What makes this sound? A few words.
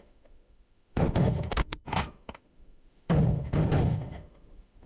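shotgun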